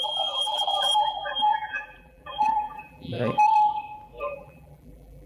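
Acoustic feedback howl from an EZVIZ C1C camera's two-way-talk speaker and a phone held close beside it: steady whistling tones that ring on after a spoken 'alo' and die away in the second half. The squeal ('kêu uu') comes from the camera's very loud mic and speaker looping through the phone at close range.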